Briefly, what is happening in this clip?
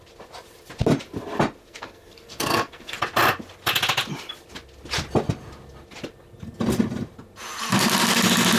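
Hand work on hickory parts for a workbench leg vise.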